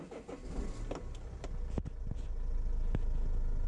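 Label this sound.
diesel engine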